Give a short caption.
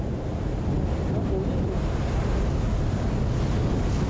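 Ocean surf breaking and washing over rocks, a steady heavy rush, with wind buffeting the microphone.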